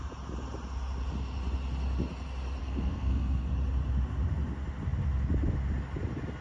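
Fishing boat's inboard diesel engine running steadily under way: a continuous low hum, with wind gusting on the microphone.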